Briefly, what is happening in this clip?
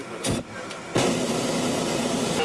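Hot air balloon propane burner firing.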